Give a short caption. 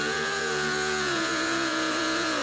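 Pneumatic cut-off tool with a thin 1/32-inch cutoff wheel cutting through sheet steel.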